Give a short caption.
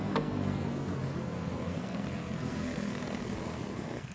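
A pack of small four-stroke go-kart engines drones as the field passes.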